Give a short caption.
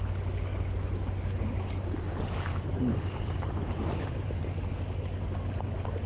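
Shallow creek water rushing steadily around the feet of a wading person, with a low rumble of wind on the microphone and scattered clicks and knocks from handling.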